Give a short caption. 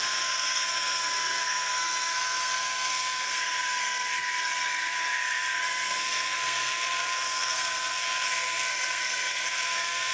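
Pneumatic orbital sander running steadily with a high whine while sanding a car's bare steel panel.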